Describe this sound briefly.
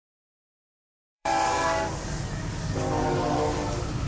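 Norfolk Southern diesel locomotive's air horn sounding a chord over the rumble of the passing train.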